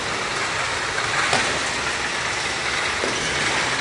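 Steady rushing noise, with a few faint sharp taps of badminton rackets striking a shuttlecock during a rally.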